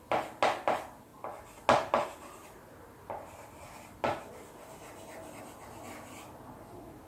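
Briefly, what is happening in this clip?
Chalk writing on a small blackboard.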